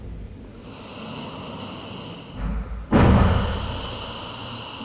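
A person's slow, fairly quiet in-breath, then about three seconds in a sudden loud out-breath that trails off over about two seconds.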